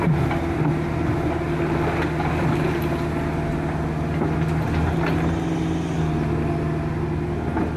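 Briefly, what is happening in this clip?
Caterpillar mini excavator's diesel engine running steadily, with knocks and grinding clatter of river stones being dug and moved by the bucket several times.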